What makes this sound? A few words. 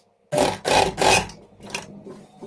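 sewing machine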